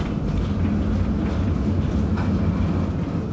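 Tram running along the track: a steady low rumble of wheels on rails and running gear, with a few faint clicks.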